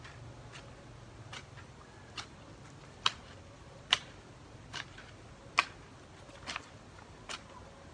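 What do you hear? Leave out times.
Hand hoe chopping into damp garden soil.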